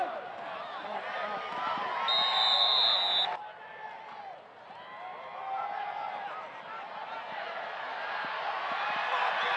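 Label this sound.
crowd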